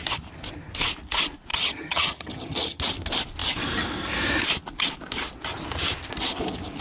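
Stiff-bristled hand brush scrubbing sand and dirt off the rusted steel of a freshly excavated MP40 submachine gun, in quick, irregular strokes about two or three a second.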